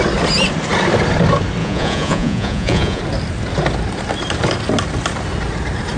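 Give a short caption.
Redcat Gen8 Scout II 1/10 scale RC crawler's brushless motor and drivetrain working it over loose wooden boards. Its tyres scrabble and its chassis knocks on the planks.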